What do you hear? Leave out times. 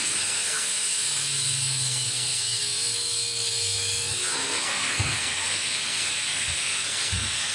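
Angle grinder cutting into a steel moped frame tube: a steady, loud grinding hiss that shifts a little in tone a few times as the disc is moved along the tube.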